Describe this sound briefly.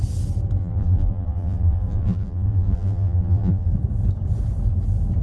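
Car driving slowly on a gravel track, heard from inside the cabin: a steady low rumble of engine and tyres, with scattered small ticks and crackles from the loose surface.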